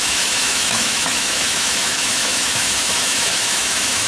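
Potato sticks deep-frying in hot oil in a nonstick pan: a steady sizzle of bubbling oil, about six minutes into the first fry at medium heat. Two light clicks sound about a second in.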